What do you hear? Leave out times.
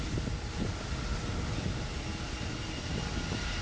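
Boeing 777-200ER airliner's twin jet engines running at taxi power as it taxis away.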